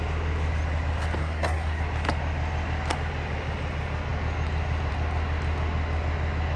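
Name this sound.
engine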